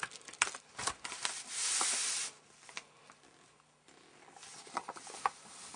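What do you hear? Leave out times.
Packaging being handled by hand.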